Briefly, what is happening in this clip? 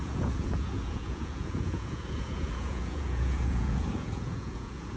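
Wind buffeting the microphone on a moving motorcycle, a low rumble over the engine and tyre noise on the wet road.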